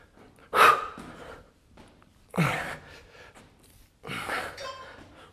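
A man breathing out hard three times, about every two seconds, one breath carrying a short grunt: exertion breathing during a high-knee exercise.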